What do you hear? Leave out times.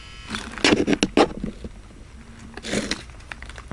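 A plastic toy packet crinkling and rustling as it is handled, in a few bursts.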